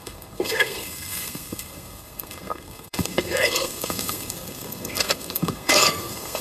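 Pot-side cooking noise as stir-fried rice goes into a steaming pot of fish broth: soft stirring and scraping with a sizzling hiss. One sharp metallic clank of utensil on pot comes about five and a half seconds in.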